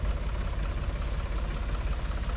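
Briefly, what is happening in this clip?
Ford 4000 tractor's 3.3-litre three-cylinder diesel engine running steadily.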